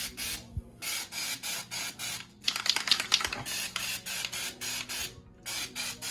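Aerosol can of orange-peel wall texture spraying onto drywall in rapid short hissing spurts, about five a second, with a denser, louder spatter about three seconds in.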